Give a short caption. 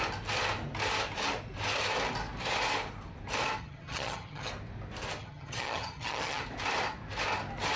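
The small electric motor and plastic gearing of a Huina radio-controlled toy dump truck whirring in short bursts, one after another, over a steady low hum.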